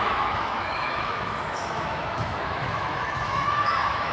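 Sound of a volleyball match in a gym: a crowd of voices echoing in the hall, with a few short high squeaks. The voices swell slightly near the end.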